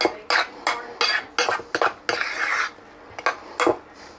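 Metal spoon scraping and knocking against a mixing bowl while stirring thick mashed potato filling, in quick strokes about two to three a second with one longer scrape past the middle. After a short lull come two last strokes.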